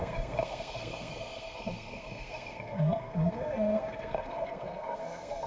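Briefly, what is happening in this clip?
Underwater sound picked up through a GoPro housing: a scuba diver's regulator breathing.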